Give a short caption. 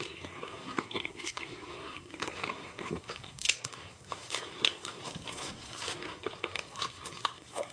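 Close-miked eating sounds of fried chicken fingers and crinkle-cut fries: continuous crunchy bites and chewing, with frequent sharp crunches.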